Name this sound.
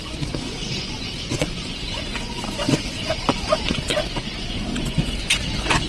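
metal tools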